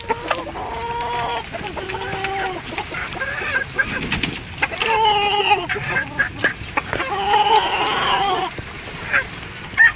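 Chickens clucking in drawn-out calls of about a second each, four or so times, with a few sharp taps between them. Louder, higher-pitched calls break in near the end.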